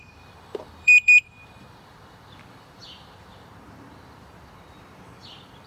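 Veteran Sherman electric unicycle's control board beeping as its power button is pressed with the battery disconnected, draining the last power from the board: one short, high beep, then two quick beeps about a second later.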